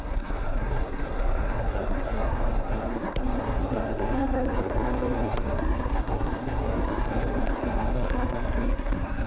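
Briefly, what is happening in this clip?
Bajaj Pulsar RS200's single-cylinder engine pulling steadily under throttle.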